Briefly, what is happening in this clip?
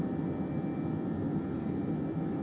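Jet airliner's engines spooling up for take-off, heard from inside the cabin.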